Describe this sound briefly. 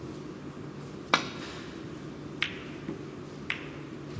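Snooker cue and balls clicking during a shot: a sharp click.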